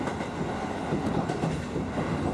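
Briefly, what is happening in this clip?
Kotoden 1100-series electric train running at speed, heard from inside the front cab: a steady rumble of wheels on rail, with occasional clicks as the wheels pass over rail joints.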